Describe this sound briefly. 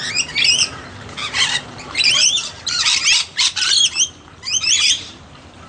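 A flock of rainbow lorikeets calling: many short, shrill screeches in quick clusters.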